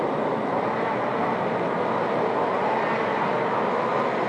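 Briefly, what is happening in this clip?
Several small pit bike and scooter engines revving together as they race around the course inside a large hall.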